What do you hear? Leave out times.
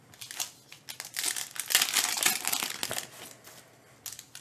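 Foil trading-card pack wrappers crinkling in several short bursts as the packs are handled and torn open, with cards sliding against each other.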